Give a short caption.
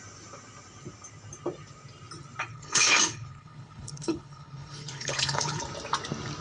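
Water from a jug pouring into a pressure cooker of beef in masala, trailing off in the first moment. Light clinks follow.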